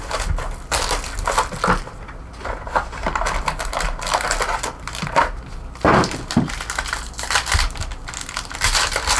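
Crinkling and rustling of a foil card pack wrapper and plastic card sleeves being handled, in irregular bursts, with a single louder thump about six seconds in.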